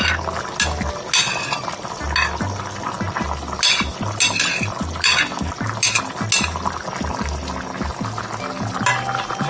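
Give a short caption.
Spatula scraping and knocking against a plate as julienned carrots are pushed off into a pan of soup: about a dozen sharp clacks.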